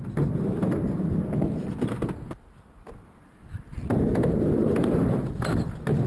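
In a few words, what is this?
skateboard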